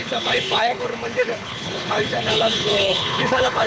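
Mostly men's voices talking, over a steady background of rain and street traffic. A steady high-pitched tone from the street sounds for about a second and a half in the middle.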